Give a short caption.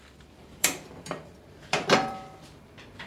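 Kitchen handling sounds.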